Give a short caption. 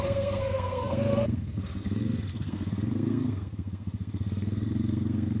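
Petrol pit bike engine, a Thumpstar TSK 141E's 140cc single-cylinder, revving up and falling back several times while ridden on dirt.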